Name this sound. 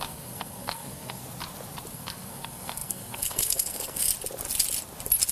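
horse hooves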